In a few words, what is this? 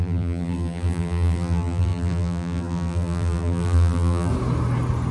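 bus engine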